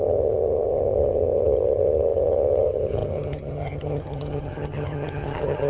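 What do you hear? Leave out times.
Ford Shelby GT350's 5.2-litre flat-plane-crank V8, heard from inside the cabin, pulling under hard acceleration with a slowly rising pitch.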